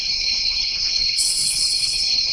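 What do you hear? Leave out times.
Crickets chirping steadily in a night chorus, with a higher trill that comes and goes in short spells.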